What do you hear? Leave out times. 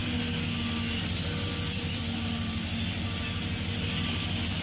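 CAT excavator's diesel engine running steadily under load as the machine digs and swings, with a faint beeping alarm repeating throughout.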